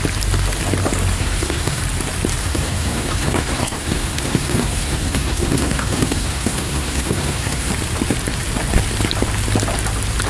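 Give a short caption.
Steady rain falling: an even hiss with many separate raindrops ticking sharply at irregular moments.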